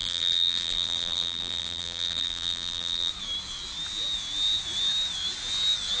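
Electric motor and propeller of a small battery-powered Yak-55m RC aerobatic plane whining in flight. The pitch dips and rises again and again as the throttle is worked while the plane hovers and manoeuvres low.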